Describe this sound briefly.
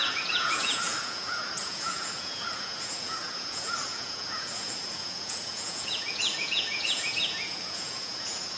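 Red-shouldered hawk calling.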